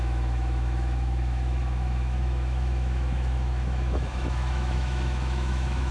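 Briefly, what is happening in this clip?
Utility vehicle's engine running steadily, a low even hum.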